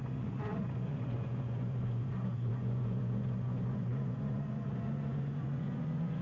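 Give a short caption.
327 cubic-inch small-block Chevy V8 in a 1971 Datsun 240Z, heard loud from inside the cabin under hard driving on track.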